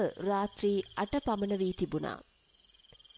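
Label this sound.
cricket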